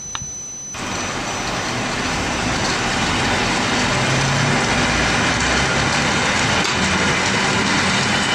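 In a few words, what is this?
train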